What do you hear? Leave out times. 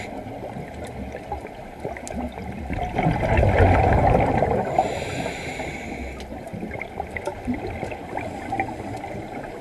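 A scuba diver breathing through a regulator underwater: a few breath cycles.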